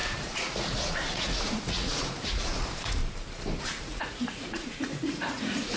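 Scattered small knocks, clicks and rustling at irregular moments in a quiet hall with a seated audience, with a low room rumble beneath.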